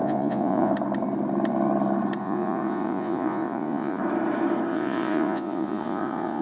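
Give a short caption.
Aerospatiale AS350B2 Ecureuil single-turbine helicopter flying low overhead.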